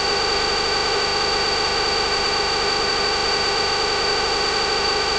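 Steady electrical hum and hiss with a thin high whine, unchanging throughout: the noise floor of the aircraft's intercom and radio audio feed.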